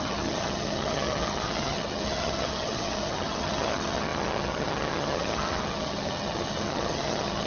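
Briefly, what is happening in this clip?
The brushless motors and 5-inch three-blade propellers of a small FPV quadcopter (Racerstar 2205 2300KV motors) hum steadily over airflow noise, with the pitch wavering slightly.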